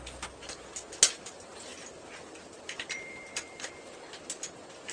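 Light, irregular clicks and ticks of a small hand tool and metal parts being handled on a motorcycle's front fork and top clamp, the sharpest about a second in. A faint thin steady tone lasts about a second midway.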